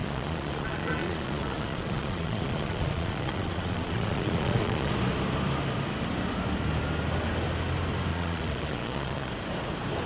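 Street traffic noise with a vehicle engine running nearby, a steady low hum that grows a little stronger in the second half.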